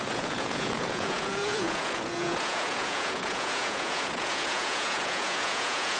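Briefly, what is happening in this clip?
Wind rushing over the microphone of a Honda CBR1000RR ridden at speed, a steady noise that covers most of the sound. The bike's inline-four engine note runs faintly beneath it, shifting in pitch a couple of times.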